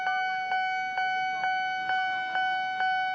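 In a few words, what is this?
crossing bell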